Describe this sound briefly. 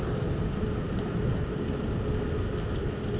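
Wind on the microphone and tyre noise from a bicycle rolling along a paved trail.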